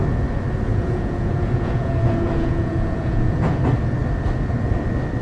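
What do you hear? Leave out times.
A Ryutetsu 5000 series electric train running between stations as it approaches Hiregasaki, heard from inside the car.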